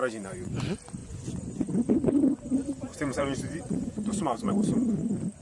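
A man speaking, in words the French recogniser did not catch. A faint, steady, high-pitched insect buzz runs underneath.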